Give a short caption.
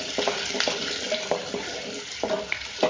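Chopped onions sizzling in hot oil in a metal pot, stirred with a wooden spoon that scrapes and knocks against the pot again and again.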